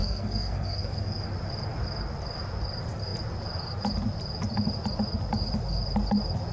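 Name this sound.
cricket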